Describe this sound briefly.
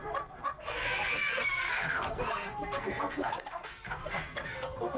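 Flock of Gray Japanese Bantam chickens clucking throughout, with roosters crowing several times over the top.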